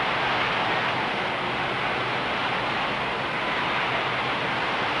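Steady arena crowd noise, an even wash of sound with no single event standing out, carried on an old, hissy fight-film soundtrack.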